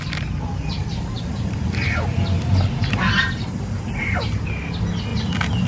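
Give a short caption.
Birds chirping.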